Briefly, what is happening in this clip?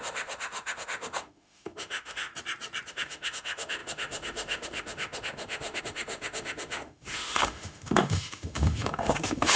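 A coin scraping the scratch-off coating from a lottery scratchcard on a wooden table, a steady run of quick rasping strokes.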